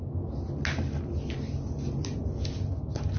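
A square of colored origami paper being folded by hand along its diagonal and creased flat. It gives a few crisp clicks and snaps, then a short rustle near the end.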